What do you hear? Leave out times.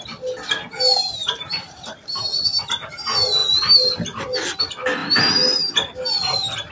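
Dogs barking and whining in a shelter kennel, with high, wavering whines among sharp barks.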